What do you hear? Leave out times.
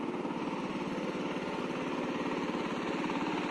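Single-cylinder diesel engine of a walking power tiller running steadily under load with a rapid chugging pulse as it puddles a flooded paddy field.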